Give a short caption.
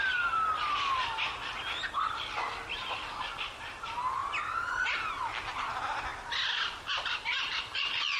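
Birds chirping and trilling in a busy chorus, with a northern cardinal's clear whistles that slide down in pitch, repeated several times.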